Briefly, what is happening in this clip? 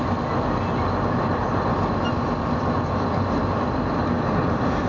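A boat's engine running steadily, a constant hum with dense rumbling noise.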